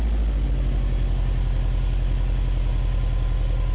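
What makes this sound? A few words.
car exhaust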